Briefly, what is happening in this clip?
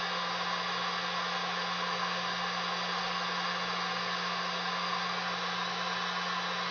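Electric heat gun running steadily, its fan humming with a low steady tone under a wide rush of blown hot air, as it shrinks heat-shrink tubing snug over a fly-line joint.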